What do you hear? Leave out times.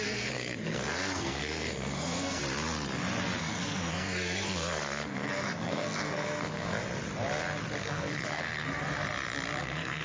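Several motocross dirt bike engines revving hard as they race past on the dirt track. Their pitch rises and falls over and over as the riders throttle up and back off.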